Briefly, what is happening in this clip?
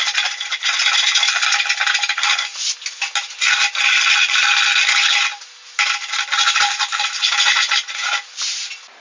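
A hand sanding block rubbing back and forth over a laminated wooden benchtop: fast, uneven, scratchy strokes.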